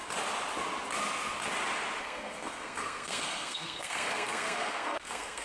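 Badminton rally: rackets striking the shuttlecock back and forth, with sharp hits roughly a second apart, each echoing briefly in a large hall.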